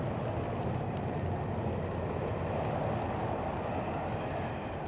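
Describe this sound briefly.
Fishing launch's engine running steadily with a fine, even rhythm.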